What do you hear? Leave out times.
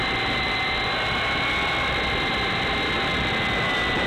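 Blade CX2 electric coaxial RC helicopter in flight, heard from the camera it carries: a steady high whine of the electric motors and gears over rotor noise, its pitch wavering slightly.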